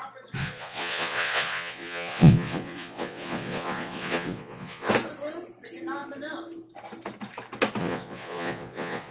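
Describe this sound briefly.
Plastic wrap and packaging crinkling and tearing as sealed trading-card boxes are handled and opened.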